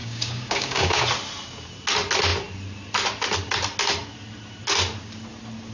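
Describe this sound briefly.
Clicks from a telephone being dialled.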